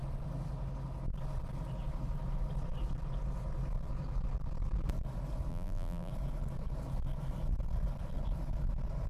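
Tour boat's engine running with a steady low drone, loud on the on-board microphone, a little louder from about one and a half seconds in.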